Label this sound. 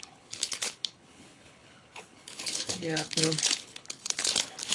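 plastic wrap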